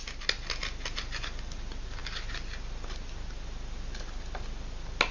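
Mora Bushcraft Force knife blade shaving and carving a wooden branch in short strokes, each a brief dry scrape. A quick run of sharper clicks comes near the end.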